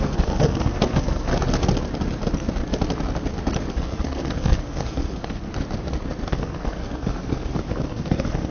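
Busy city street noise: a steady rumble of passing traffic with scattered clicks and knocks.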